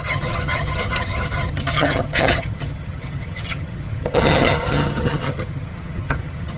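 Kitchen knife blade stroked rapidly back and forth on a wet sharpening stone, a quick rhythmic rasping scrape with a thin steady tone over it, which stops abruptly about one and a half seconds in. After that, a few separate scrapes and knocks as the stone is handled on the workbench.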